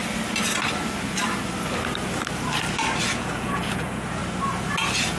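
Spatula stirring scrambled eggs in a stainless steel frying pan, scraping and knocking against the pan with a few sharp clicks, the loudest about three seconds and five seconds in.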